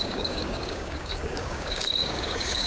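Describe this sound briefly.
Fishing reel being worked against a hooked fish: a pulsing high-pitched clicking and whirring that swells in several spells as the fish pulls out drag.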